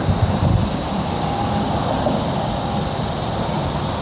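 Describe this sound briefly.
Steady high insect chorus.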